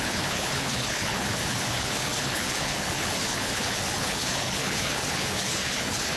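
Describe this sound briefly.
Steady hiss of falling rain with a faint patter of drops.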